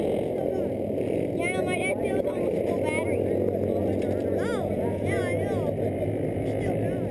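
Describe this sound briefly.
Racing kart engines running in a steady, loud drone, with people's voices over it.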